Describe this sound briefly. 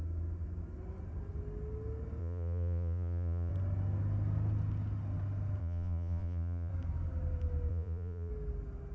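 Holden Adventra wagon's Alloytec V6 heard from inside the cabin while driving: a heavy low rumble.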